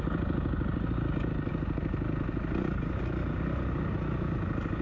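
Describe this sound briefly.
Dirt bike engine running as the bike is ridden, steady and loud throughout.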